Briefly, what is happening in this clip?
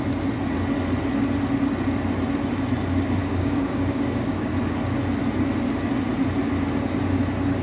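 Steady hum of a running machine.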